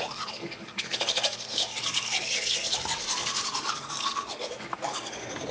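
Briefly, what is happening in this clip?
Manual toothbrush scrubbing teeth: a continuous run of quick, scratchy brushing strokes.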